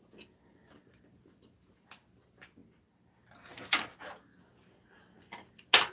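Soft clicks of chopsticks and ceramic bowls at a dinner table, with a short noisy stretch about three and a half seconds in and a sharp, louder sound near the end.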